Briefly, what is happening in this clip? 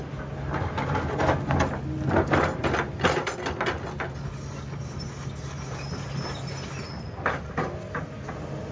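Kobelco excavator working: its engine runs steadily while the steel bucket knocks and scrapes against rock in repeated clanks and grating stretches.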